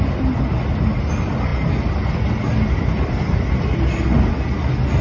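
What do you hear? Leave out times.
Department-store escalator running as it carries a rider upward: a steady low rumble. Faint background voices sit behind it.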